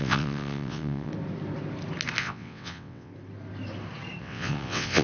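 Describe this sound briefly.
Knife cutting through crispy fried pork belly on a wooden board, the puffed crackling skin giving short, sharp crunches in pairs and small clusters with each cut, over a steady low hum.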